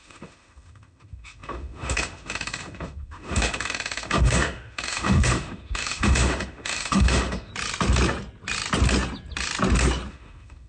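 Dirt bike being kick-started: the kick-starter stamped down about eight times, close to once a second, each stroke a thump as the engine is cranked over. The engine does not catch.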